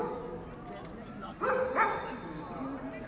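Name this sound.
dog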